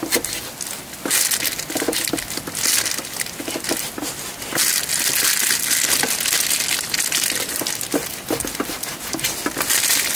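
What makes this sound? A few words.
rustling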